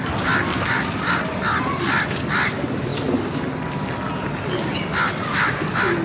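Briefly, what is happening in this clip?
A crow cawing in two quick runs of about seven or eight harsh calls each.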